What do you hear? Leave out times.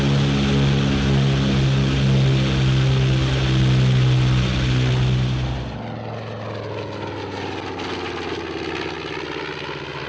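Steady drone of a B-25 Mitchell's twin Wright R-2600 radial engines heard from inside the cockpit.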